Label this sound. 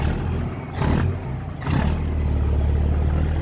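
truck engine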